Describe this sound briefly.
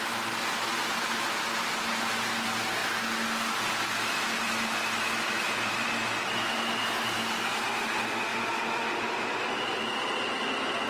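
R160 New York City Subway train pulling out of the station.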